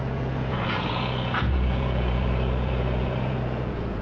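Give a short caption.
A vehicle engine running steadily at idle.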